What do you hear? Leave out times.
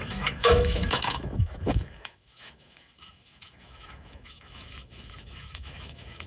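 Close hand-and-tool handling noises at a boiler's gas control valve as the thermocouple is being taken off: rubbing, scraping and small clicks.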